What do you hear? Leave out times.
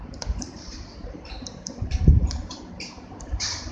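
Light plastic toy dishes and plates clicking and clattering as they are handled, with a couple of dull knocks.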